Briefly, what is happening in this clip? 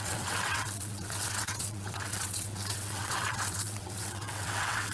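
Hands kneading a raw minced-beef köfte mixture with breadcrumbs, egg and grated onion in a glass bowl.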